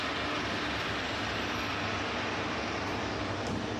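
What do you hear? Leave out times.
Steady loud background noise in a lift lobby.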